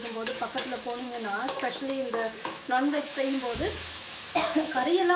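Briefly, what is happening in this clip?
A spatula stirring and scraping chopped onions and chillies frying in oil in an aluminium kadai, with a steady sizzle, repeated clicks of the spatula against the pan and a wavering scraping tone that rises and falls with each stroke.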